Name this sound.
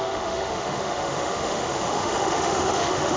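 truck engine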